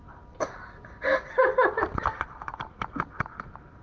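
A short, breathy burst of a person's voice close to the microphone, followed by a quick run of sharp clicks. A faint steady electrical whine from the webcam's microphone sits underneath.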